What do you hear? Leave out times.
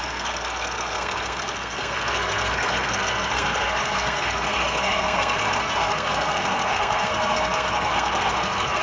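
Planetary ropemaking machine running: its small DC electric motor and spinning spool carriage make a steady mechanical whir with a fast, even rattle while the plied yarn winds onto a take-up spool on a lead-screw traverse.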